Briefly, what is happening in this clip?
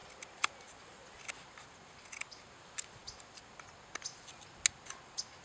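Folding knife blade paring small chips from a wooden stick while trimming a square notch toward its stop cuts.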